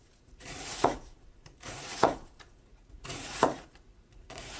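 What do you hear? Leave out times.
Freshly sharpened Wüsthof chef's knife chopping an onion on a bamboo cutting board.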